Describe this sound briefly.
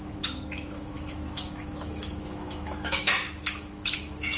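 Spoon and chopsticks clinking and scraping against a stainless steel rice bowl and ceramic bowls in scattered short knocks, a few louder, over a steady background hum.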